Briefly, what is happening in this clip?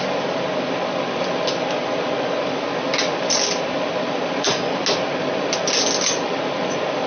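Metal hand tools clinking and ratcheting in short, irregular bursts during scooter engine reassembly, over a steady hum.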